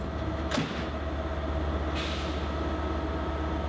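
Diesel train standing at a station platform with its engine idling: a steady low hum with a few held tones above it. A sharp click comes about a second in, and a brief hiss about two seconds in.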